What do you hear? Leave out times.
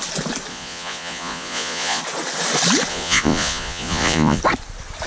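Mountain stream water running.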